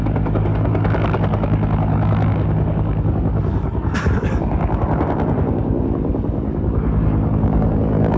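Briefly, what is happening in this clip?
Two-bladed firefighting helicopter flying overhead with its water bucket slung beneath: a steady, loud rotor chop over engine noise.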